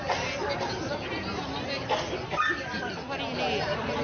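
Indistinct chatter of several people talking at once close by, with no clear words.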